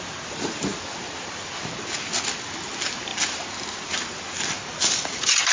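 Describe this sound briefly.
Handling noises.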